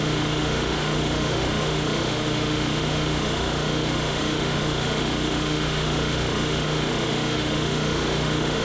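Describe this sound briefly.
A portable generator's engine running steadily at a constant speed, with a continuous low hum.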